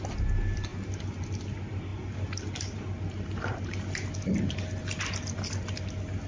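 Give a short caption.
Liquid plaster being poured into a cornice mould and worked into its carved detail by hand: scattered wet splats, drips and squelches over a steady low hum.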